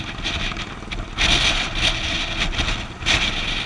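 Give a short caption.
Wind rushing over the microphone of a camera on a moving motorcycle, with the motorcycle's engine running steadily at road speed underneath.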